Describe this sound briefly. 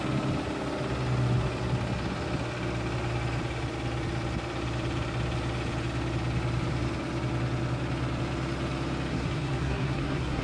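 Avia hook-lift truck's diesel engine running steadily while its hydraulic hook arm pulls a loaded steel roll-off container up onto the truck.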